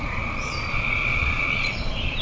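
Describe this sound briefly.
Frogs calling.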